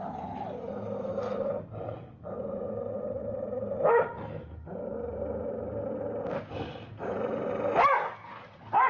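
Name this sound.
dog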